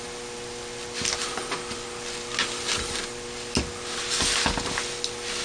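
Small metal-on-metal clicks and light scraping as a thin metal tool is worked in the bushing hole of a Marvel Schebler carburetor's throttle body and the part is handled, with a few sharper taps about two and a half, three and a half and five and a half seconds in. A faint steady hum runs underneath.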